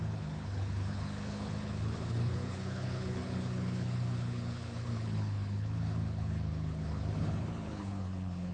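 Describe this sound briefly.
Lamborghini Aventador's V12 starting up.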